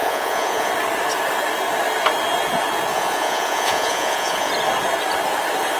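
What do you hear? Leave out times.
Steady mechanical whirring.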